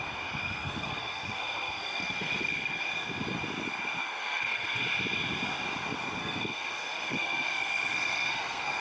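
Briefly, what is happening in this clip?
The twin Snecma M88 turbofans of a Dassault Rafale B fighter jet taxiing at low power: a steady high whine over an uneven low rumble.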